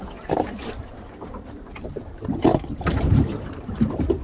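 Low wind rumble on the microphone, with scattered knocks and handling sounds.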